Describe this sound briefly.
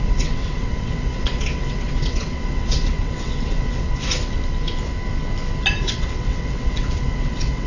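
Cooked shrimp shells cracking and crackling as the shrimp are peeled by hand: a scatter of small, irregular clicks.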